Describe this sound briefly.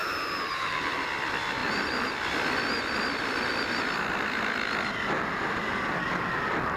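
Electric motor and propeller of an AXN foam FPV plane, heard through the onboard camera, running with a steady whine whose pitch steps and glides down as the throttle comes back for landing.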